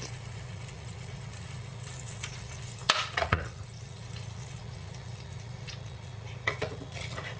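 Cooking oil poured from a bottle into a stainless steel frying pan on an induction hob, then heating quietly, over a steady low electrical hum. A couple of short knocks come about two and a half seconds in.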